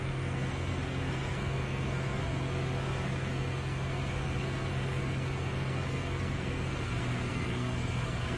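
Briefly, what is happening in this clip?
Piper Arrow's single piston engine and propeller droning steadily in flight, heard inside the cabin.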